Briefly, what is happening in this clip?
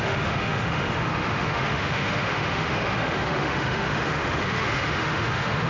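F-35B Lightning II hovering in vertical-lift mode, its F135 jet engine and shaft-driven lift fan running at high power: a loud, steady jet roar with faint high whining tones.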